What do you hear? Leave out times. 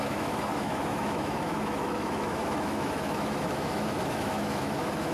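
Miniature park railway running along its track, heard from aboard: a steady, even rolling rumble with a faint steady hum.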